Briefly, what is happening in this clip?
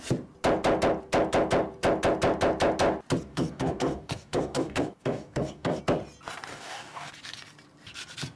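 A cleaver chopping rapidly on a wooden chopping board in fast runs of strokes, shredding vegetables.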